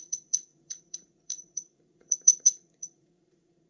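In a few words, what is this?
glass jar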